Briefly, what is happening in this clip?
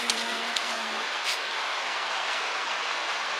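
Steady rushing of a fast, shallow river over rocks.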